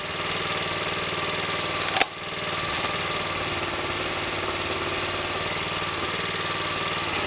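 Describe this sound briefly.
Engine of a Kranman 1750 4WD compact forest machine running steadily while its crane works a TMK 150 felling head.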